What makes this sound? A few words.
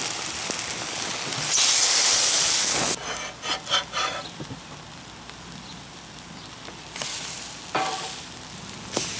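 frying food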